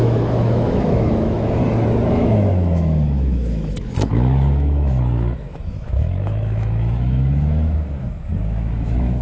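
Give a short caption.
An off-road 4x4's engine revving up and down over and over under load as it works through a dirt course.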